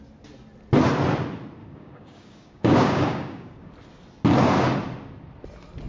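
Three loud gunshot blasts of a ceremonial salute, about two seconds apart, each echoing away over about a second.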